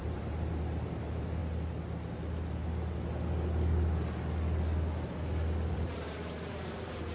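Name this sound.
aircraft engine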